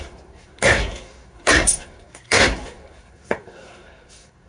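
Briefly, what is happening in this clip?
Short-handled sledgehammer pounding the corroded, seized rear wheel bearing hub assembly of a 2012 Subaru Outback.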